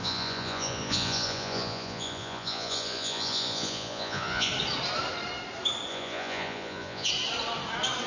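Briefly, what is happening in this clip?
Basketball game in a gym: the ball dribbling and bouncing on the hardwood floor, with sneakers squeaking and players and spectators calling out, all echoing in the large hall.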